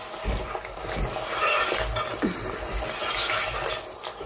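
Silicone spatula stirring chicken pieces in a thick curry sauce in a non-stick pot, giving soft, irregular scrapes over a faint sizzle as the sauce cooks down to dry off its water.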